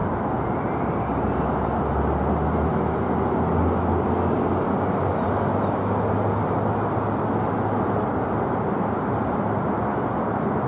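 Steady, even rumble of a distant Boeing 747-8's four GEnx jet engines on landing approach.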